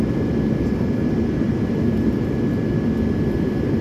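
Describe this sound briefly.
Cabin noise of an Airbus A330-300 climbing after takeoff, heard from a window seat over the wing: the jet engines' steady deep roar under climb power, with a thin high whine held over it.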